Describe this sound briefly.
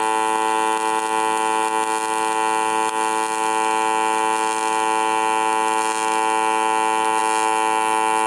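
AC TIG (gas tungsten arc) welding arc on aluminum, buzzing steadily: a constant electric buzz with a hiss on top, unbroken while the weld is run.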